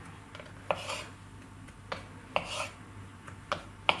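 Kitchen knife cutting a rope of soft dough into pieces on a wooden cutting board: five sharp taps of the blade on the board, about one a second, several followed by a brief soft rustle.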